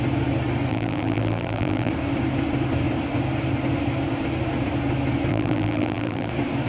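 A steady low machine hum with a hiss over it, unbroken throughout.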